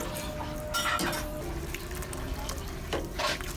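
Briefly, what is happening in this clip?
Coconut milk being stirred with a metal ladle in a stainless steel saucepan: liquid sloshing, with scattered sharp clinks of the ladle against the pot.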